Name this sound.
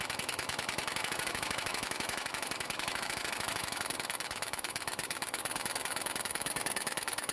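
impact wrench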